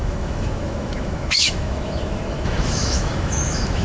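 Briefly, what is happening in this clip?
European starlings giving short, sharp, high calls, one or two at a time and scattered throughout.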